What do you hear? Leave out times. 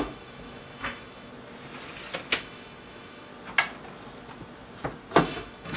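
Scattered knocks, clicks and clatters of kitchen handling.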